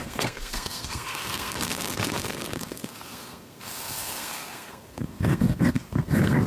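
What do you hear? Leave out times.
Ballpoint pen writing on paper close to the microphone.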